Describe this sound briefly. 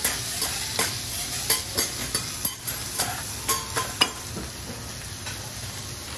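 Food sizzling on a hot steel teppan griddle, with frequent clicks, scrapes and knocks of metal spatulas against the plate.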